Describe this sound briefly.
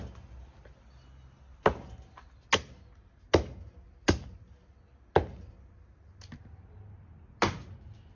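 Hatchet chopping through a bull's head and leg bones on a wooden chopping block.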